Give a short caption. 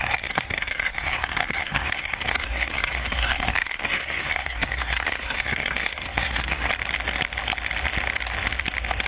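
A car driving on a wet road in rain: a steady hiss of tyres on the wet surface and rain on the car over a low rumble, with a few sharp clicks scattered through.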